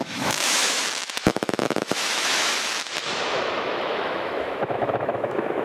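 Ground firework fountain spraying sparks with a loud, even hiss. A quick run of sharp crackles comes about one and a half seconds in, with one more crack near three seconds. After that the hiss turns duller and carries on steadily.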